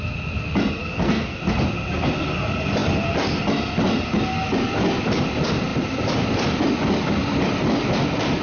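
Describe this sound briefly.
JR 207 series electric train departing.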